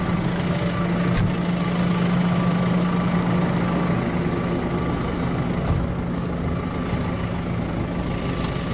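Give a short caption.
Farm tractor's diesel engine idling steadily.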